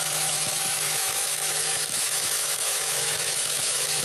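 Cordless brushless impact wrench hammering steadily as it undoes a 19 mm wheel lug nut on a car.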